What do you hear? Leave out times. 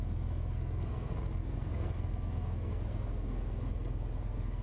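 Cessna T206's six-cylinder turbocharged piston engine and propeller running at low taxi power, a steady low drone heard inside the cabin. It fades in after a moment of silence.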